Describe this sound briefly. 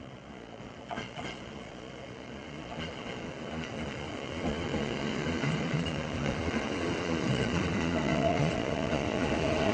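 Kintetsu 3200 series electric train arriving and slowing for a station stop, growing louder as it comes alongside. Wheels clatter over the rail joints, and the traction motors whine in several tones that slowly fall in pitch as it brakes.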